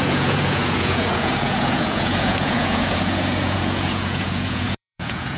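A motor vehicle's engine running steadily, with a broad rushing noise over a low hum. It cuts off suddenly about four and a half seconds in, and a quieter stretch of the same noise follows.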